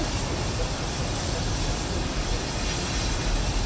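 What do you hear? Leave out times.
Steady hiss of steam from a Danish F class 0-6-0T tank locomotive.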